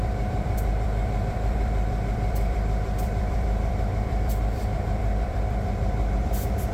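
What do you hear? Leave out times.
Union Pacific GP38-2 diesel locomotives running steadily while they push snow spreaders.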